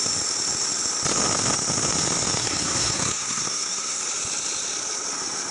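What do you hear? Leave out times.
Bandsaw running and cutting through a thick wooden beam, with a steady high-pitched whine over the noise of the blade in the wood.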